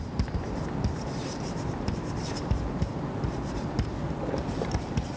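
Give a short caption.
Chalk tapping and scratching on a blackboard as someone writes, a run of small irregular ticks.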